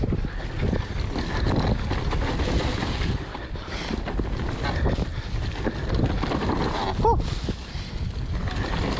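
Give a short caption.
Wind rushing over the microphone with the rumble and rattle of a mountain bike riding a rough dirt trail, with many short knocks from bumps throughout.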